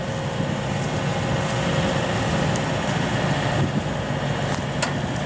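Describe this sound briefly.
A John Deere excavator's diesel engine runs steadily as the machine holds and swings a suspended fiberglass pool shell.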